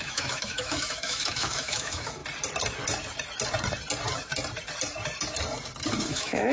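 Wire whisk stirring a thick, hot liquid in a stainless steel saucepan, its wires clicking and scraping against the pan in a quick, irregular run as Jell-O powder is whisked into the thickened strawberry-pie glaze. A short voice sound comes near the end.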